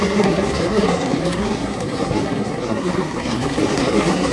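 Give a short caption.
Steady rain falling, a dense even patter that swells louder a few times and eases back.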